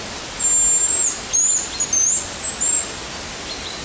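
Hazel grouse whistling: a high, thin drawn-out note ending in a little downward flick, followed by a few shorter hooked notes, stopping about three seconds in.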